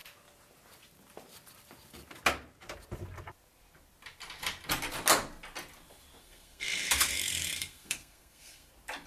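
A wooden front door being opened: several knocks and clicks, then a brief scraping rush about six and a half seconds in.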